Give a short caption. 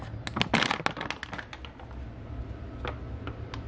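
A paper bag and foil-lined pouch of raw pet food rustling and crinkling in the hands as the pouch is opened, with irregular sharp crackles coming in clusters.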